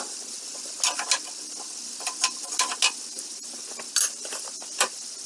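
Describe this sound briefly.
Scattered metallic clicks, clinks and knocks of a cast-iron wood-burning cook stove (Jacobs New Victor No. 817X) being handled and shifted, its loose iron parts knocking against each other.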